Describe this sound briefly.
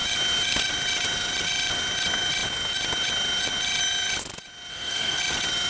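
Ridgid oscillating edge belt sander running, with a small wooden box held against the moving belt to sand its faces: a steady whine over a gritty hiss.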